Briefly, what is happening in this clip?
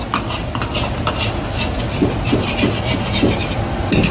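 Metal ladle clacking and scraping against a wok at irregular intervals while a large egg omelette fries in oil with a steady sizzle.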